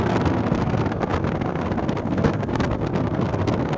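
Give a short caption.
Steady wind buffeting the microphone, with tyre and road noise from a vehicle driving at highway speed, picked up through an open side window.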